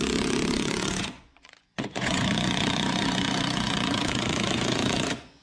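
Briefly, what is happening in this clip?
Cordless impact wrench hammering in about six bursts.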